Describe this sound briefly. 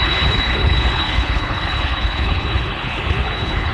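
Boeing 767 airliner's twin turbofan engines running at low power as it taxis, a steady high whine over a deep rumble that swells and fades.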